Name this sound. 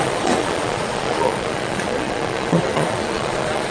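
kitchen tongs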